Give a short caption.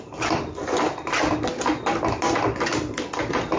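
Wooden spatula stirring a thick chutney paste in a metal kadai, scraping and knocking against the pan in quick, irregular strokes.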